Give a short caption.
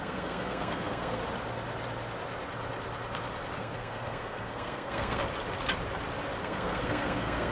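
1949 Bedford OB coach's six-cylinder petrol engine heard from inside the cab while driving.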